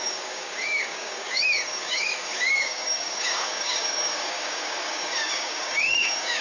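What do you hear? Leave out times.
Vacuum cleaner running steadily with a high whine as its floor head is pushed over carpet.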